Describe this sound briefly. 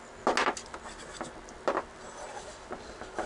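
Metal linear-bearing blocks from a 3D printer's guide rods being handled and set down on a plywood bench: about five separate sharp knocks and clinks.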